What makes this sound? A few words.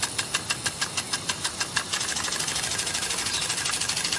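lawn sprinkler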